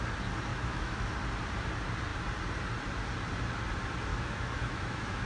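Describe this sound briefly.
Steady low rumble and hiss inside an Amtrak passenger coach as a train pulls out on the next track, heard muffled through the car's windows and body.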